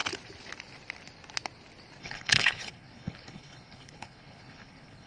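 Dry leaf litter crackling and rustling in scattered clicks as a gloved hand digs into the forest floor and pulls up a mushroom, with one louder crunch near the middle.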